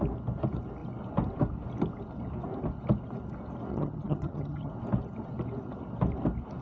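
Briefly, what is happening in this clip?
GE dishwasher in its wash cycle: a steady rush of spraying water with frequent irregular splashes.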